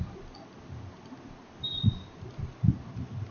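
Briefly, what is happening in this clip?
Computer mouse clicks and keyboard keystrokes, scattered and irregular.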